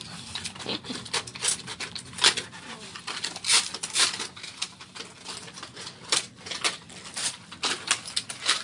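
Plastic bags crinkling and rustling as they are handled, with irregular small clicks and knocks.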